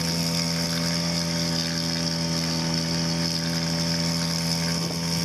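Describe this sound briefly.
Gamefisher 3.0 hp two-stroke outboard motor running steadily at a constant cruising speed, pushing the boat along; its buzzing drone holds one even pitch throughout.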